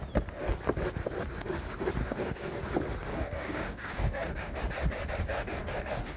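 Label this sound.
deck brush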